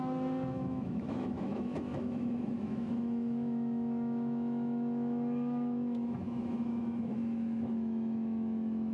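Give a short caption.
Audi R8 V10 with a new aftermarket exhaust, heard from inside the cabin.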